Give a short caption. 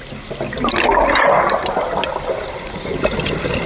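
Scuba regulator breathing underwater.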